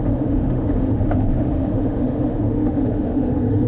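Steady rumble of a car's engine and tyres heard inside the cabin while driving.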